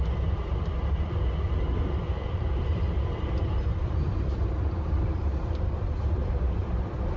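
Automated airport people-mover train running through a tunnel, heard from inside the car: a steady low rumble with a faint, even whine above it.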